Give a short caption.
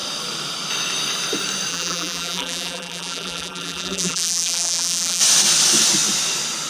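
Brass hand soldering torch hissing steadily as its flame heats a silver piece to flow silver solder.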